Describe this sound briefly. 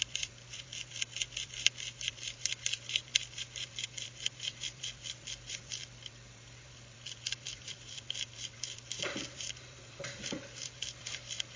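Monarch caterpillar chewing a milkweed leaf.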